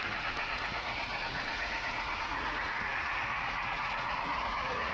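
HO-scale model train running along the layout's track: a steady whirring noise with a quick, even pulse.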